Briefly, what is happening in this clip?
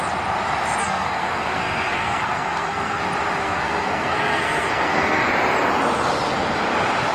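Boeing 767-300F freighter's twin turbofan engines spooling up for takeoff.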